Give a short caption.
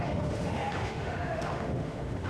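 Footsteps crunching on a gravel and debris floor.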